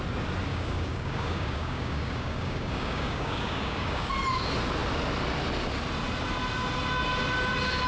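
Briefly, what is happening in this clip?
City traffic heard from a slow-moving motorcycle: a steady low rumble of engine and road noise, with vehicle horns honking again and again.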